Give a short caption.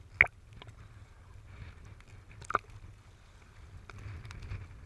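Sea water lapping and sloshing around a camera held at the water's surface: a steady low rumble with scattered sharp clicks and small splashes.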